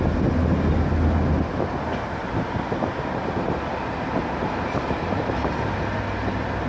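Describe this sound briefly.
Bus engine droning with tyre and wind noise, heard from inside the cabin while cruising on a highway.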